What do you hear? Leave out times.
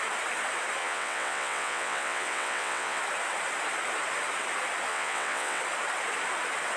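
Steady heavy rain: an even, unbroken hiss with no separate drops or gusts standing out.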